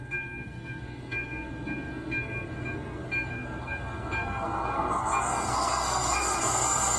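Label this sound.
crossing bell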